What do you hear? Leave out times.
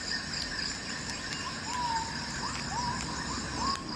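Steady insect chorus: several high chirping tones going on together, one pulsing in a fast even rhythm.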